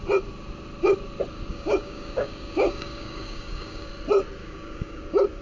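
Labrador retriever giving short whining yelps, about eight in a row at uneven spacing, the two loudest near the end.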